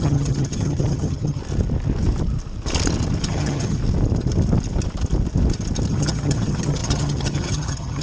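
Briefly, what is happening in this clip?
Mountain bike riding fast down a dirt trail: a heavy rumble of tyres and wind buffeting the microphone, with many sharp rattles and clacks from the bike over rough ground.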